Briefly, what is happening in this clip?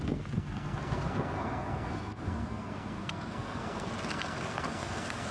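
Sports car engines, among them a Nissan 350Z's and a Mercedes-Benz SLS AMG's, running as the cars drive slowly past, with wind buffeting the microphone.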